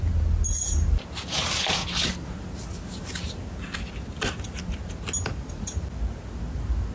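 Last cardboard jigsaw puzzle piece handled and pressed into its gap: a few soft clicks and taps of cardboard, with a brief rustle about one and a half seconds in.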